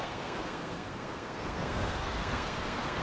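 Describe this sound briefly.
Ocean surf washing through the shallows with waves breaking, and wind buffeting the microphone.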